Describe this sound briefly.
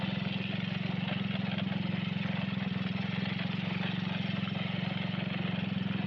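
Motorcycle engine running at a steady speed while riding, with a steady hiss of wind and road noise over it.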